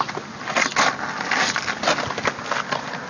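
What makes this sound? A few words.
microphone noise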